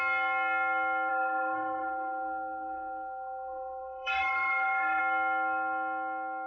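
A church bell struck twice, about four and a half seconds apart, each stroke ringing on and slowly dying away.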